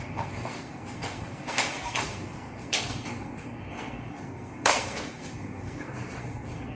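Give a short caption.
Plastic audio cassette cases clicking and clacking against each other as they are picked up and stacked, about ten sharp clicks at irregular intervals.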